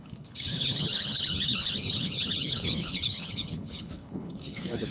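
Fly reel's drag buzzing as a hooked bonefish pulls line off, a high wavering whir that starts under half a second in and stops about three and a half seconds in.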